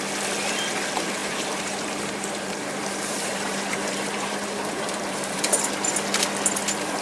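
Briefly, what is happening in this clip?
Water rushing and splashing along the hull of a small motorboat under way, over the steady hum of its motor.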